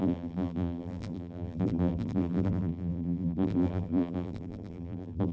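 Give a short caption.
Train running on the rails.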